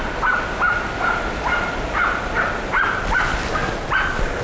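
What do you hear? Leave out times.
Hunting dog barking in repeated short barks during a driven hunt: the chase bay of a dog on the track of game.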